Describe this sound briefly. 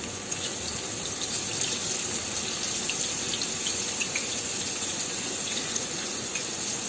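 Tofu frying in hot oil: a steady crackling sizzle.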